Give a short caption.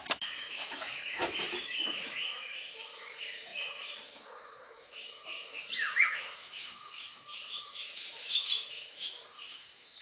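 Steady high-pitched insect chorus.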